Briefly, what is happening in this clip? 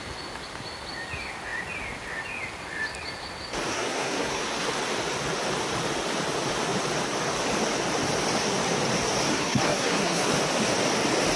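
A river in spring flood, rushing steadily.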